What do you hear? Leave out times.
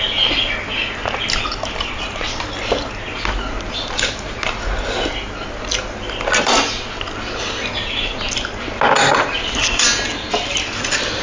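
Eating a rice meal up close.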